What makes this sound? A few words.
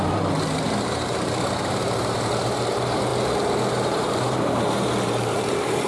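combine engine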